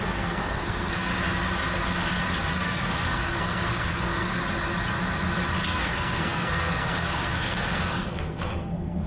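Bathroom sink faucet running, with water splashed from cupped hands onto a face. The tap shuts off suddenly about eight seconds in, leaving a low steady hum.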